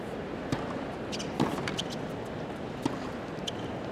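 Tennis ball struck by rackets in a point: a serve hit about a second in, a sharper, louder return soon after, then a couple more hits, each a short crack over the low hush of a quiet stadium crowd.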